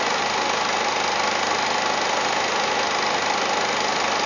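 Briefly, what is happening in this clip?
Home-movie film projector running with a steady mechanical whir, unchanged throughout.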